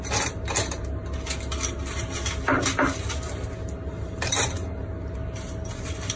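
Ice cubes dropped by hand into a glass, clinking against the glass and each other: a few separate clinks, the loudest about two and a half seconds in.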